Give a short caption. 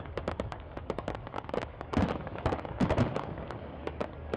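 Aerial fireworks display: a continuous barrage of shell bursts and crackling stars, many sharp bangs in quick succession without a pause.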